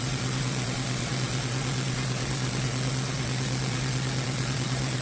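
PACCAR MX13 inline-six diesel engine idling steadily, a constant low hum with an even, rapid pulse underneath.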